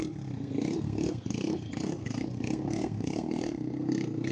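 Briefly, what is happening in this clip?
TVS Apache RTR 160's single-cylinder engine running loud and rough with its exhaust bend pipe cut open, firing straight out without a silencer.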